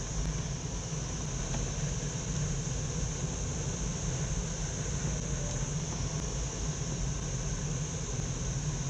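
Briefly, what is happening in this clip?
Steady rush of air over an engineless Duo Discus glider, heard from inside the cockpit during a descending approach at about 65 mph.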